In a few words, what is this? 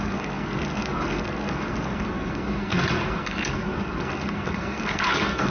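impulse sealer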